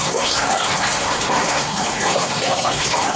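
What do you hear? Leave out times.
Steady, faint trickle of running water in a small room.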